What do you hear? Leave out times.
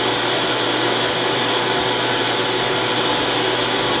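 DC TIG welding arc from a Forney Easy Weld 180 ST set to about 80 amps: a steady hiss with a faint steady hum as a bead is run on plate with filler rod.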